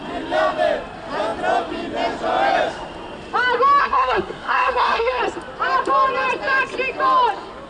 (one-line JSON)
{"title": "Athens. Protesters passing by the parliament - 05.05.2010", "date": "2010-05-05 13:44:00", "latitude": "37.98", "longitude": "23.74", "altitude": "96", "timezone": "Europe/Athens"}